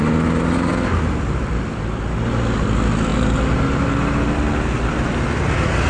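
Motorcycle engine running in city traffic. Its pitch climbs as it accelerates, eases off about one and a half seconds in, then climbs again as it pulls past a jeepney. A steady rush of wind and road noise runs underneath.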